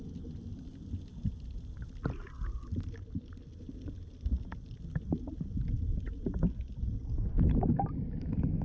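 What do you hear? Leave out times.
Water slapping and splashing against an action camera held at the surface, with sharp splashes.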